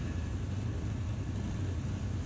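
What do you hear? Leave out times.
ATV engine running steadily at low speed, a continuous low drone.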